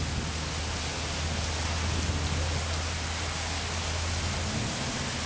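Heavy rain pouring down, a dense steady hiss of rain hitting pavement and surfaces. Underneath runs a low steady rumble that shifts higher about four and a half seconds in.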